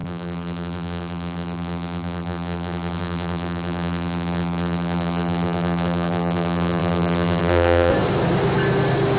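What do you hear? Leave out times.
Diesel locomotives of a CSX freight train working hard up a grade.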